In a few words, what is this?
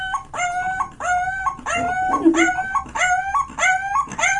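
dog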